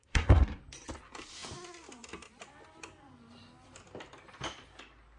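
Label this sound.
door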